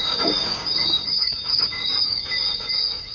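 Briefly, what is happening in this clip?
A steady, high chorus of night insects chirping, like crickets.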